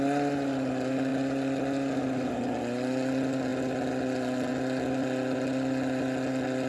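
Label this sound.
motorcycle engine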